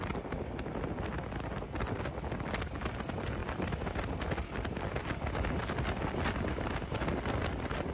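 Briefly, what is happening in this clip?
Honda SL70 minibike with a Lifan 125cc single-cylinder four-stroke engine running steadily while riding along, mixed with constant wind rush on the microphone.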